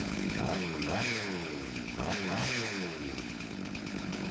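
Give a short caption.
Big-bore Husqvarna 372XP two-stroke chainsaw engine idling steadily.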